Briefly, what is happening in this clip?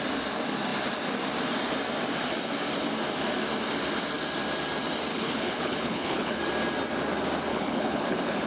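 Beech 1900D's twin Pratt & Whitney PT6A turboprop engines running, a loud steady turbine whine over propeller noise, as the aircraft begins to taxi.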